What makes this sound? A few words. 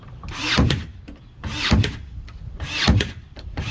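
brad nailer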